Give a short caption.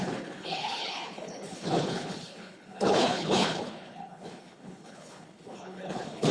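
Thuds of wrestlers hitting the mat and ropes of a wrestling ring.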